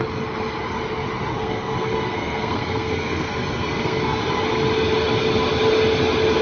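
Electric freight train running on the rails: a steady rumble with a constant hum, growing gradually louder.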